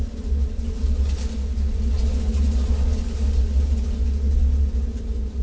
Vyžuonų sen., Lithuania, in the well
in old reclamation well